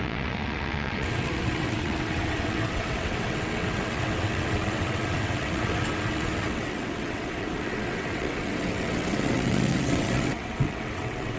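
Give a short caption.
Steady machine hum and street noise.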